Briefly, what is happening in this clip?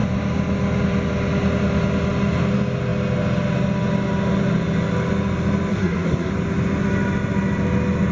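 John Deere 7280R tractor's six-cylinder diesel engine running steadily under load while pushing a laser-controlled levelling blade full of soil.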